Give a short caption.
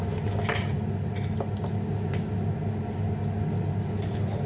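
Knife and fork clinking and scraping on a ceramic plate while cutting steak.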